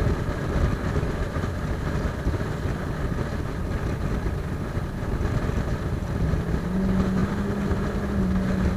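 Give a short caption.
Car driving at highway speed, heard from inside: a steady low engine hum over continuous tyre and road noise.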